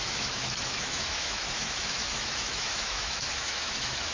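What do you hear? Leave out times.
Heavy rain pouring steadily, with low rolls of thunder a few times.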